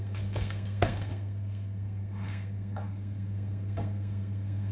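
Kitchen handling noises at a gas stove as oil is poured into a wok: a sharp knock about a second in and a few lighter clicks and taps later, over a steady low hum.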